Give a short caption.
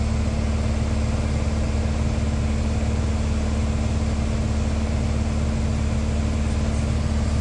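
Piper light aircraft's engine and propeller droning steadily in flight, heard from inside the cockpit as an unchanging low drone.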